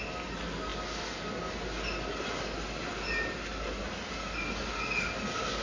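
Freight cars of a Norfolk Southern mixed freight train rolling by with a steady rumble, their wheels squealing in short, high-pitched bursts that come and go. The squealing grows louder and more frequent near the end.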